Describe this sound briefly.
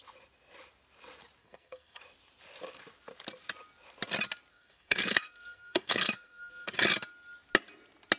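A log being split into flat boards by hand, wood struck with a wooden stick.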